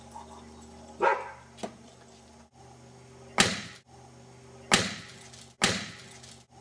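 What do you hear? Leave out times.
Dogs barking: about nine loud, sharp barks, a couple of them doubled, over a steady low hum.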